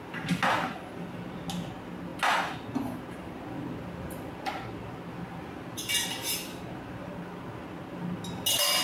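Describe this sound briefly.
Stainless-steel kitchen bowls and plates clinking and knocking as they are handled: a few separate clatters spread out.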